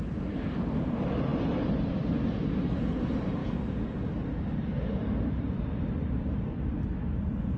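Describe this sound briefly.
Jet airliner engines running loud as an aircraft goes by.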